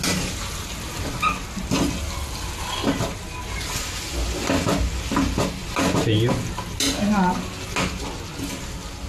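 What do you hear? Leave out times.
A spoon stirring mashed-potato filling in a pan of spiced oil.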